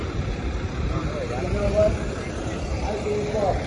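Busy street ambience: nearby passers-by talking indistinctly over a steady low rumble.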